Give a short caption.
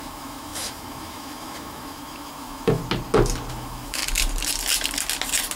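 Foil wrappers of Panini Donruss basketball card packs being torn open and crinkled by hand, in short, irregular crackling bursts.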